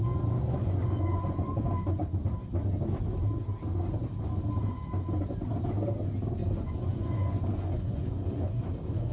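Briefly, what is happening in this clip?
Narrow-gauge steam locomotive on the move, heard from its footplate: a steady rumble and rattle of the engine and its wheels on the rails.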